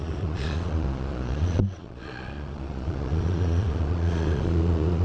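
Strong wind buffeting the microphone in a loud, low rumble, easing briefly about one and a half seconds in, over the wash of surf breaking on the beach.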